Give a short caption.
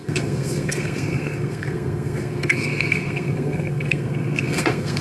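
Small sharp plastic clicks and snaps, about half a dozen.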